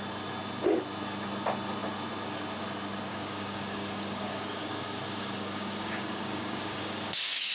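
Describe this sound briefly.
Sharp metal knocks and clicks of a hammer and tools removing a collet chuck from a lathe spindle, over a steady low machine hum.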